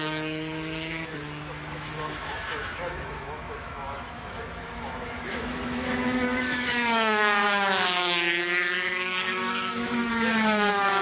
Castle Donington, UK - British Motorcycle Grand Prix 2003 ... 250 ...
250cc warm up ... Starkeys ... Donington Park ... warm up and associated sounds ... Sony ECM 959 one point stereo mic to Sony Minidisk ...